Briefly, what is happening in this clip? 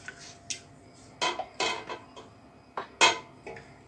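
Wooden spoon scraping and knocking against a stainless steel pot as thick jam is spooned into small glass jars. There are irregular knocks and clinks.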